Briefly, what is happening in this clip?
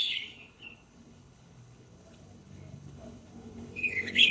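Budgerigar chattering and warbling.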